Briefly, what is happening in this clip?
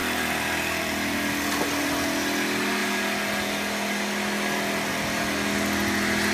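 A boat motor running steadily with an even hum.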